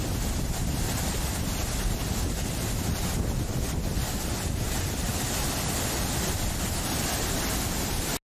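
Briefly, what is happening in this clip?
Waterfall tumbling over rock ledges into a pool: a loud, steady rush of falling water.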